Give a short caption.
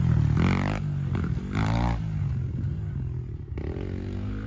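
Honda XR100 dirt bike's four-stroke single-cylinder engine revving up and down under throttle as it is ridden over dirt jumps, its pitch rising and falling again and again. The sound breaks off and jumps in level abruptly several times.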